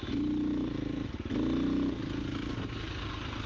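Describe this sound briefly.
KTM 350 XC-F single-cylinder four-stroke dirt bike engine running under load on trail, its note rising and falling as the throttle is opened and closed.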